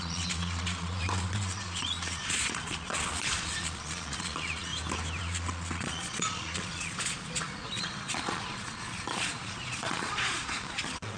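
Tennis ball being served and rallied on a clay court: sharp pops of racket strings striking the ball and the ball bouncing, irregularly spaced, the loudest about six seconds in, over a low steady hum.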